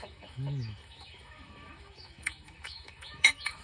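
Small birds chirping throughout while someone eats from a bowl: a short low hummed "mm" about half a second in, then a few sharp clicks near the end, the loudest a metal spoon striking the ceramic bowl.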